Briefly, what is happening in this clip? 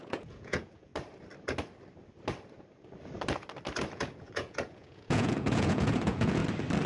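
Fireworks going off at close range, about 50 metres away.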